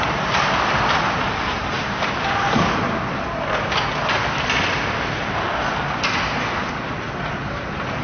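Ice hockey play in a rink: a steady wash of skates on ice and rink noise, with sharp clacks of sticks and puck every second or so, the loudest a little under two and a half seconds in.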